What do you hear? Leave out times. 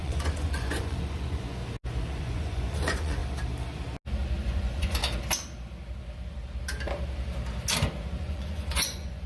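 Rusted steel burner tubes being worked off their brackets and lifted out of a gas grill: metal clanking, scraping and rattling in short irregular bursts, over a steady low rumble.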